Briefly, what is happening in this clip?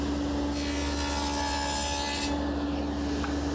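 Table saw with a stacked dado head running at a steady hum.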